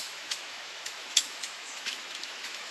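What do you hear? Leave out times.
Campfire crackling.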